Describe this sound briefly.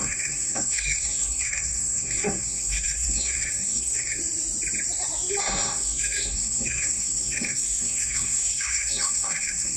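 Insects in the forest keep up a steady high-pitched drone.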